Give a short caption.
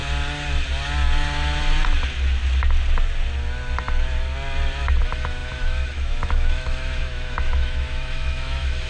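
Scooter engine buzzing under way, its pitch climbing and dropping several times as the throttle is opened and eased, over a heavy rumble of wind on the helmet-mounted microphone.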